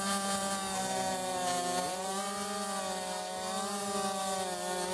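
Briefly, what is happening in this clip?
Tuned two-stroke scooter engine held at high revs during a burnout, the rear tyre spinning in place. Its pitch wavers and dips again and again as the throttle is worked.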